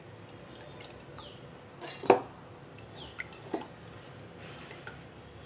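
Soaked urad dal being scooped by hand out of a bowl of water into a stainless steel mixer-grinder jar: water dripping and splashing off the hand. There is a sharp clink against the steel jar about two seconds in, and two lighter knocks soon after.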